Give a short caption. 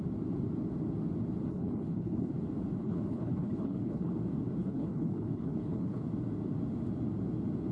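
Steady cabin drone inside a Boeing 737-700 heard from a seat over the wing: the CFM56-7B engines and the rush of air along the fuselage during the descent toward landing.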